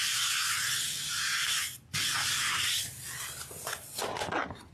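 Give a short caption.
Paper being rubbed down on a paint-covered gel printing plate and peeled off it: two long stretches of crackling, tearing-like rustle, with scattered clicks and taps of handling between them.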